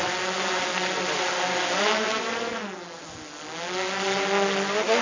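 Quadcopter drone buzzing in flight, its propeller pitch sliding down and back up several times as it manoeuvres, fading a little midway before swelling again.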